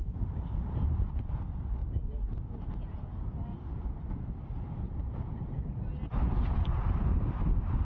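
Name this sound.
wind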